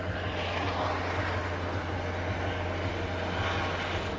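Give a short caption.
Eurocopter EC120 Colibri helicopters flying a display pass.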